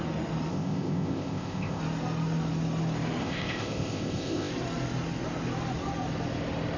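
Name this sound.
truck horn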